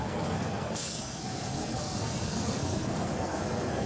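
Osaka Metro 66 series subway train at the platform, getting ready to depart: a sudden sharp hiss of released air about a second in, fading into a steady hiss and low rumble.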